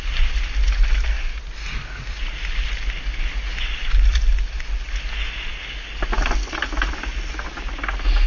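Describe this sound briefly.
Wind rumbling over a helmet-mounted camera on a downhill mountain bike, with the rattle of the bike and its tyres on a dirt trail.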